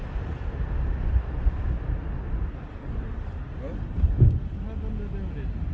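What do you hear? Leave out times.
Low, steady rumble of a car driving along a city street.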